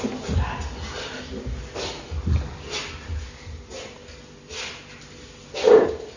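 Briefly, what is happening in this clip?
Footsteps and shuffling of people crouch-walking on a wooden floor.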